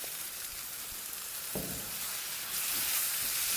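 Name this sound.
frying food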